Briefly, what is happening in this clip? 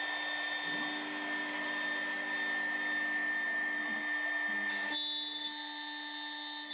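ShopBot CNC router spindle spinning up.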